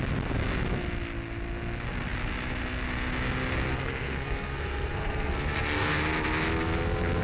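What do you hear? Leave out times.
Ducati 848 L-twin engine at full race pace.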